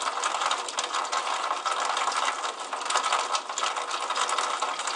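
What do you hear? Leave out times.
Water running from a downspout and splashing onto pavement and into a puddle: a steady, dense crackle of small splashes.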